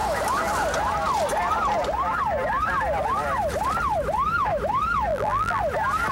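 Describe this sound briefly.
Police car siren in fast yelp mode.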